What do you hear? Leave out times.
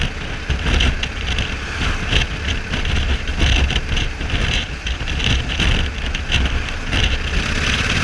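Honda Africa Twin 1100's parallel-twin engine running at road speed, with wind buffeting the onboard microphone.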